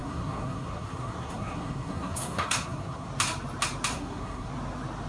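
A handful of short, sharp clicks and taps from hands working at a ceiling fan's motor housing and blade mounts, most of them between two and four seconds in.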